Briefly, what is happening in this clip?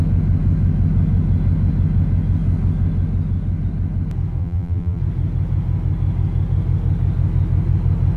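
Steady low rumble of a container ship's engines heard on board, with a fast, even pulsing.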